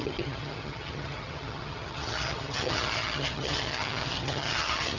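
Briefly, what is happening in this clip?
Metal spoon stirring dry seed grain in a plastic bowl, mixing in powdered supplements. A few light clicks come first.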